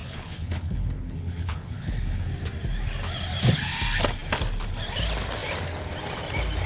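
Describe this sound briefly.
Su Chi Yu 16102 Conquer 1:16 scale RC monster truck's electric motor whining as it drives over wet, snowy grass.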